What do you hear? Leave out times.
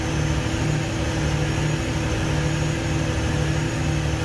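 500 kVA genset's engine running and hunting, its speed swinging back and forth between about 1477 and 1538 rpm, heard as a regular pulsing in its low note. The hunting follows the genset's load swinging between 98 and 170 kW.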